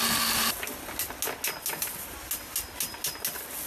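Electric countertop blender (Miyako) running with juice in its jug, cutting off under a second in. Then a run of sharp knocks, several a second in quick groups, as a knife spine whacks the back of a pomegranate half to knock the seeds out.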